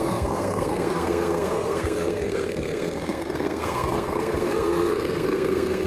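50cc two-stroke kids' dirt bike engines running, their pitch rising and falling as the riders work the throttle.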